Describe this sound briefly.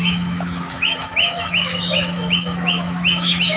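Small birds chirping.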